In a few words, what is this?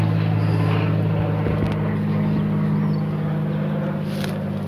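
engine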